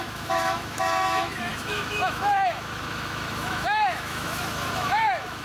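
A vehicle horn toots three short blasts, the last one longest, then people shout several loud rising-and-falling calls over the low rumble of passing trucks.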